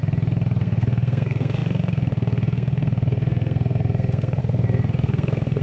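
A small engine running steadily at an even speed, with a rapid, unbroken beat and no revving.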